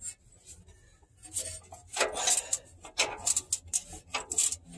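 Metal hand tools clinking and scraping against bolts and steel under a vehicle, in irregular bursts of sharp clicks through the second half.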